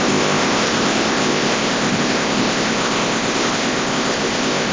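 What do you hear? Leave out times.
Steady rushing of a shallow, rocky river running over small rapids.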